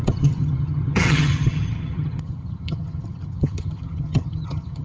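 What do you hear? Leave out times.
A football being kicked and touched on artificial turf.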